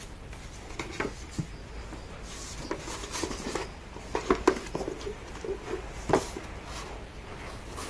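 An empty cardboard sweets box scratching, rustling and scraping across a concrete floor as a cat wriggles with its head inside it. These are faint, irregular scrapes and ticks, with a few light knocks, the sharpest about two-thirds of the way through.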